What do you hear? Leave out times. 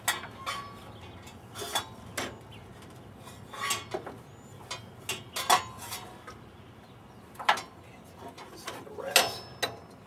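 Irregular metallic clinks and clanks of a hand wrench working the fan bolts at the front of a Ford 302 V8, the steel tool knocking and rattling against the fan and water-pump hardware.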